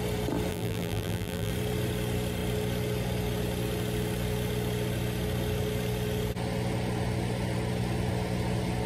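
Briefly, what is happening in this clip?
Steady low hum of running aquarium equipment.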